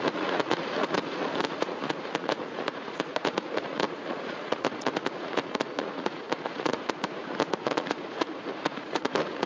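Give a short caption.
Fireworks display going off: a dense, continuous crackle packed with many sharp pops, starting suddenly.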